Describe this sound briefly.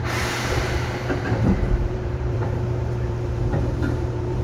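Seibu 2000 series electric train standing still, its under-floor equipment giving a steady hum with fixed tones.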